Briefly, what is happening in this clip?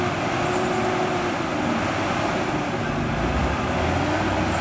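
Heavy diesel engine running hard, its pitch rising and falling again and again as it revs up and eases off, over a low steady drone.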